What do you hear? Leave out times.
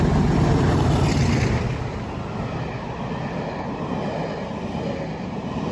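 Diesel-hauled passenger train running through at speed.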